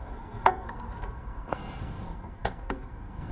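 A self-service fuel pump being operated: a few sharp clicks and knocks, the loudest about half a second in, over a steady low rumble.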